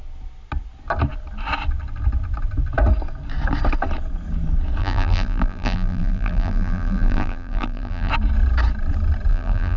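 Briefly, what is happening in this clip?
Wind noise on a moving action camera's microphone, with frequent clicks and knocks from the ride over rough city pavement and passing traffic.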